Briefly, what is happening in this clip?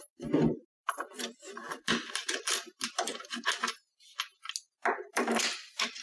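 Steel bolts and washers clicking and clinking as they are handled and a bolt is pushed and turned by hand into a foosball table's side panel, with a couple of duller knocks.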